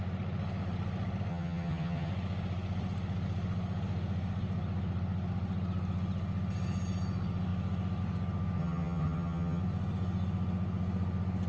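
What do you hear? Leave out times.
EMD SW1500 switcher locomotive's 12-cylinder 645 diesel engine working hard under a heavy cement train's load: a steady, deep drone that grows slowly louder as the locomotive draws near.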